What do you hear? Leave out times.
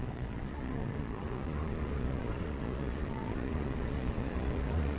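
Town street ambience.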